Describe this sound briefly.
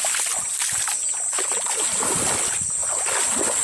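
Feet wading through shallow muddy floodwater, with repeated sloshing splashes as each step pushes through the water.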